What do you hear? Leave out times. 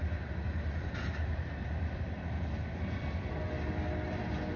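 Long Conrail freight train rolling past with a steady low rumble.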